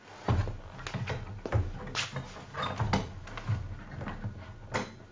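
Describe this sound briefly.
Wooden panelled door being opened and pushed shut.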